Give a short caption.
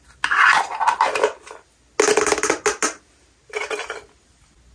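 Slime and makeup being handled by hand in bursts of squishing, tearing and crinkling sounds, separated by short pauses.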